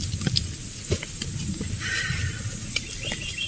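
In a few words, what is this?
forest ambience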